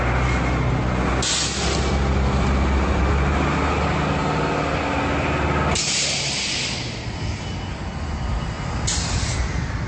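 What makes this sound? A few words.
packaging machine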